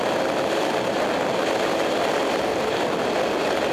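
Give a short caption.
A dirt bike's engine runs steadily at a fast trail pace, its pitch wavering slightly as the throttle changes. A constant rush of wind and road noise lies over it.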